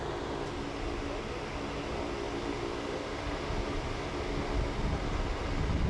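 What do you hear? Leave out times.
A steady low mechanical hum mixed with wind buffeting the microphone.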